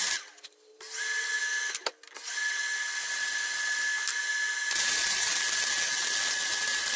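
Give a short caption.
Arc welding on steel.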